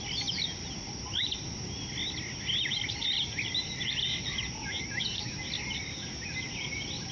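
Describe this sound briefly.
Outdoor bird chorus.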